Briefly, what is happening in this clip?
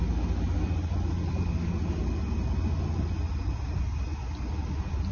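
Fishing boat's engine running with a steady low rumble.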